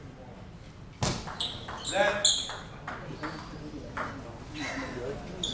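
Table tennis ball being struck by rackets and bouncing on the table in a rally: a run of sharp, irregularly spaced clicks starting about a second in, loudest soon after. A short voice is heard in the middle of the rally.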